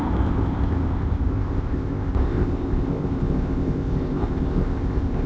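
Steady rush of wind buffeting the microphone on a moving motorcycle, with the bike's engine and road noise under it at cruising speed.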